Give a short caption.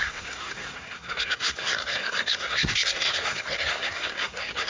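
A feeding flock of black-headed gulls calling continuously with harsh, overlapping squawks, louder in several flurries, amid the flapping of wings.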